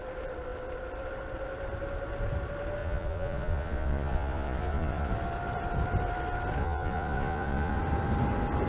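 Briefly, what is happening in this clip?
Modified Razor E300 electric scooter's brushless outrunner motor, run by a VESC controller, whining as the scooter gathers speed, its pitch rising steadily.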